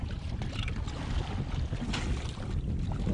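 Wind rumbling steadily on the microphone aboard a small boat, with water moving around the hull.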